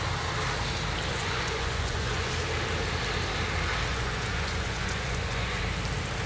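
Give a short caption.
Steady rain falling on a wet paved road and puddles, an even hiss with a few sharper drip ticks.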